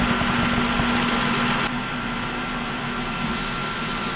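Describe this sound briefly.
Metal lathe running.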